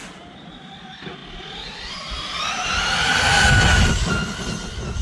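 Brushless electric motor and drivetrain of a 1/10-scale RC monster truck on a 3S battery, whining as it accelerates at full throttle. The whine rises in pitch and loudness, is loudest a little past halfway, then drops slightly in pitch as the truck passes and moves away. Under it, a low, uneven rumble builds and continues to the end.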